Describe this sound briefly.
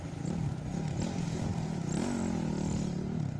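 Iveco Daily 49-10 van's engine revving up and down as the van is driven balanced on two wheels, with scattered sharp clatters.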